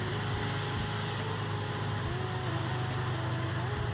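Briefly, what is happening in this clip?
Heavy rain pouring down on a paved road, a steady hiss, mixed with the engines of motorcycle tricycles and cars driving through the downpour.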